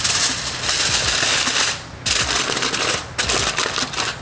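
Aluminium foil crinkling and crackling as it is folded by hand into a packet around food, in two spells with a short pause about two seconds in.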